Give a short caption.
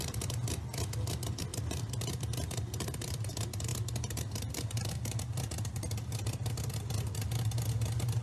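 Pro Mod drag car's ProCharger-supercharged V8 idling loud and steady at close range, a lumpy rumble of rapid, even firing pulses.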